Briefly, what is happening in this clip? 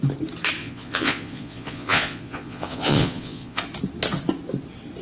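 Paper crackling and rustling in irregular short bursts as an envelope is opened by hand and the paper inside unrolled and unfolded.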